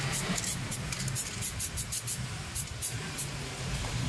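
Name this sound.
spray can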